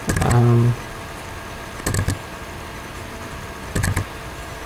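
Computer mouse double-clicks opening folders one after another: a quick group of clicks about two seconds in, another about four seconds in, and a third starting at the very end. Just after the start a man gives a brief hummed "mm".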